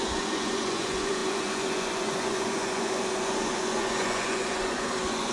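Xiaomi robot vacuum cleaner running as it drives along: the steady whir of its suction fan and motors, with a constant hum.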